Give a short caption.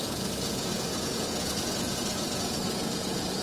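Tractor-driven paddy thresher running: a steady, loud mechanical din of the spinning threshing drum and fan with the tractor engine under it, as rice straw is fed in and grain pours out.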